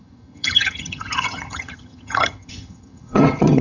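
Water poured into a glass tumbler holding a little lemon juice, making lemon water: an uneven splashing and trickling into the glass, then a loud, sharp knock about three and a half seconds in.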